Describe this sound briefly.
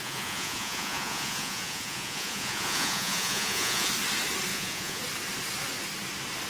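Stretch-wrap film being pulled off hand rolls and wound around machine parts: a steady rasping hiss that swells now and then as the film is drawn off faster.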